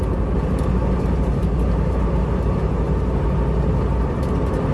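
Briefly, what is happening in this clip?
1977 Ford Bronco driving at a steady cruise, heard from inside the cab: a steady low engine drone mixed with road noise.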